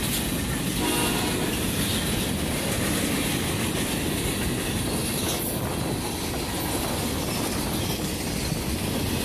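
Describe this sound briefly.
Freight train's boxcars and tank cars rolling past close by: a steady, loud rumble and rattle of steel wheels on the rails, clicking over the rail joints.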